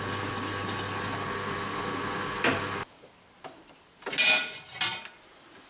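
Pillar drill motor running with a steady hum, stopping abruptly about three seconds in. A short metallic clatter follows about a second and a half later.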